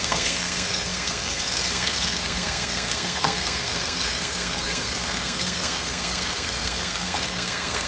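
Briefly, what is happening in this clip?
Thin-sliced marinated beef sizzling as it sears in hot oil in a frying pan over medium-high heat, a steady hiss. A few sharp clicks of metal tongs against the pan.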